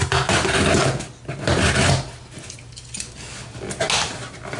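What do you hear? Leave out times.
Cardboard shipping box being opened by hand: packing tape tearing and cardboard flaps rustling, with a few sharp snaps.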